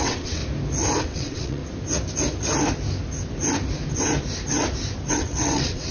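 HB graphite pencil sketching lightly on drawing paper: a dozen or so short, faint scratching strokes at an uneven pace.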